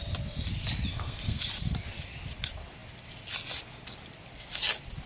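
Red onion skins crackling and tearing in a few short scrapes as they are peeled against a boti, the curved kitchen blade, over a steady low rumble.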